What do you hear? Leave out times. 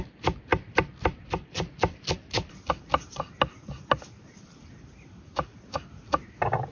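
Kitchen knife chopping fresh parsley and dill on a wooden cutting board.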